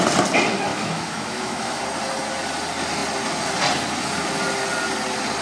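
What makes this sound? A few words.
garbage truck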